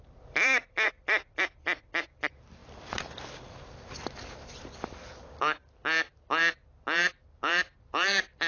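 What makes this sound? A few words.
duck call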